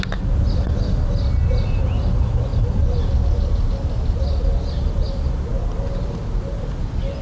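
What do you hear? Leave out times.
Small bird chirping in a quick series of short, high calls, over a steady low outdoor rumble.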